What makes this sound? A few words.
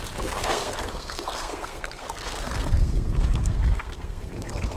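wading water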